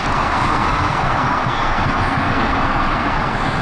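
Road traffic passing on a busy multi-lane avenue: a steady rush of car tyres and engines, a little louder through the middle.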